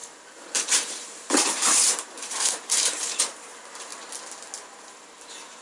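Paper and cardboard rustling as leaflets are handled and pulled from a cardboard box. The rustles come in a short cluster, with a sharp tap about three seconds in, then fade to faint handling.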